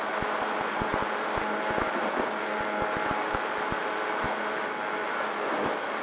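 Durafly Tundra RC plane in flight heard from its onboard camera: a steady rush of airflow mixed with the hum of its electric motor and propeller, with many brief low thumps scattered through.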